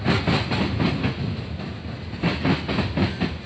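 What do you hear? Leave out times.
Freight train of open-top coal cars rolling past, steel wheels clacking over the rail joints.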